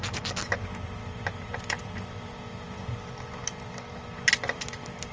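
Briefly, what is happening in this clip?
Small metal parts of a Mamiya Six Automat camera being handled and a small screwdriver set to its top-plate screws. The sound is light scattered clicks and taps.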